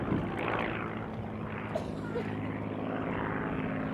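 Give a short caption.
A Spitfire's piston engine drones through display manoeuvres, its pitch slowly shifting as it turns.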